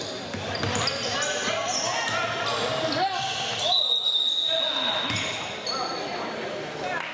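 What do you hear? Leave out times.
Basketball game in an echoing gym: a ball bouncing on the hardwood court and indistinct shouting from players, coaches and spectators.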